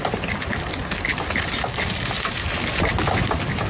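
Bicycle rolling over a brick-paved path: a low rumble of tyres and wind with irregular light clicks and rattles from the bike.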